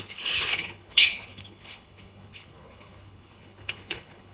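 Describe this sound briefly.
Metal spatula scraping and tapping on a flat griddle (tawa) while buttered pav buns are turned and pressed to toast.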